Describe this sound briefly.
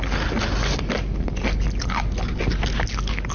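Close-miked ASMR eating: repeated crisp crunching bites and chewing.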